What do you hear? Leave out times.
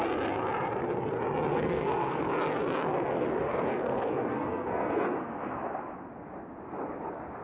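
JASDF F-15J Eagle's twin F100 turbofans heard in flight: a loud, rough jet noise.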